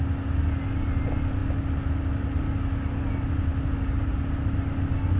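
Steady low machine hum with one constant droning tone and a low rumble beneath, unchanging throughout.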